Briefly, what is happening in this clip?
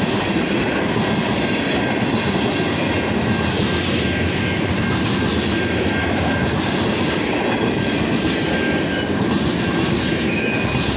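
Norfolk Southern manifest freight train's tank cars and covered hoppers rolling past at a steady speed: a continuous, loud rumble and rattle of steel wheels on the rails.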